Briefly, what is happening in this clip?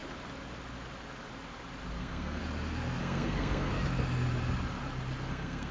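Isuzu NPS truck's diesel engine pulling a loaded caravan through a creek crossing.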